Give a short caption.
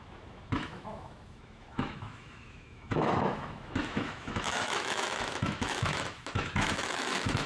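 Consumer fireworks going off.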